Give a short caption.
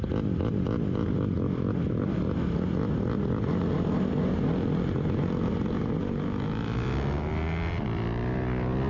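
Sport motorcycle engine heard from the rider's seat as the bike accelerates, its pitch climbing and dropping back several times as it shifts up through the gears, over steady wind rush on the microphone.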